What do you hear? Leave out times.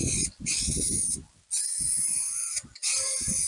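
Aerosol spray paint can hissing in a run of short sprays with brief breaks between them, laying a base coat onto a canvas.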